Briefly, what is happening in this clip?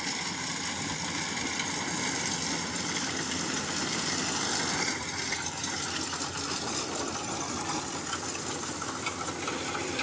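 Rice combine harvester running close by as it cuts rice, a dense steady engine-and-machinery noise.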